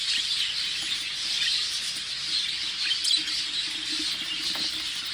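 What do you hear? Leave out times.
Many budgerigars chattering and chirping together in a continuous, dense warble, with a few sharper, louder sounds standing out now and then.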